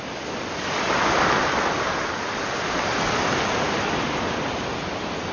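Ocean surf washing on a beach, fading in at the start and swelling about a second in, then a steady wash.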